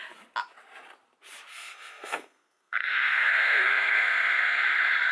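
Cardboard shipping box rustling and scraping as a book is pulled out of it: a few light rustles, then about three seconds of steady, loud scraping that stops just before the end.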